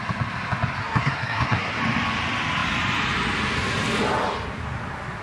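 A vehicle passing by, its noise building for about four seconds and then fading away.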